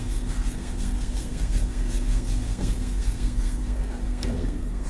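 Wooden rolling pin rolling chapati dough on a wooden board: soft rubbing strokes about three a second, stopping a little before the end, followed by a single light click. A low steady hum runs underneath.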